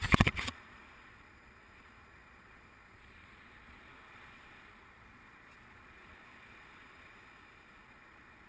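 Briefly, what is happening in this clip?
Steady rush of airflow over the camera microphone during paraglider flight.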